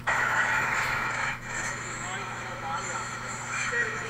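Audio of a hockey training video starting to play back on a computer: faint ice-rink room noise with distant voices, over a steady low electrical hum.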